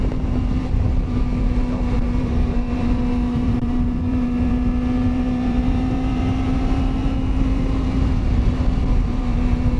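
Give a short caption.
Honda CBR400RR inline-four motorcycle engine running at steady cruising revs, heard from the rider's helmet.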